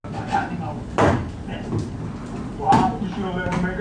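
Two sharp knocks, a loud one about a second in and a second one near three seconds, over quiet talking.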